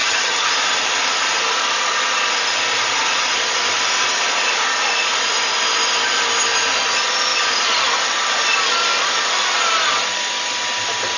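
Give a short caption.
Bandsaw running and cutting through a thick hardwood guitar body blank.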